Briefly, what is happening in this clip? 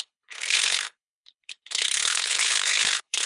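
Magnetic balls clicking and clattering as strands of them are snapped onto a magnet-ball wall.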